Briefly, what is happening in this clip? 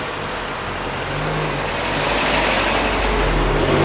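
Subaru WRX's turbocharged flat-four engine running as the car drives slowly past.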